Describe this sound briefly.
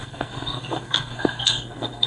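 Close-miked wet chewing of peeled rambutan fruit.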